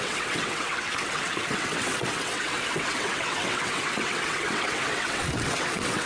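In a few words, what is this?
footsteps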